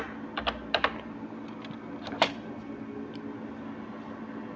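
Computer keyboard keys being typed: a handful of separate clicks in the first half, the loudest about two and a half seconds in, over a faint steady hum.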